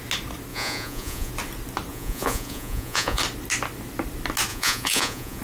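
A plastic drink bottle being handled, opened and drunk from: a scatter of sharp clicks and crackles from the bottle and its screw cap, thickest and loudest in the last couple of seconds.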